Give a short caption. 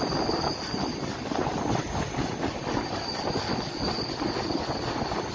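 Indian Railways LHB passenger coaches running on the track: a steady rolling rumble of wheels on rails, with a thin high-pitched squeal over it.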